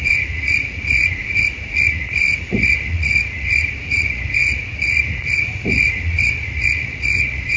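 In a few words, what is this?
cricket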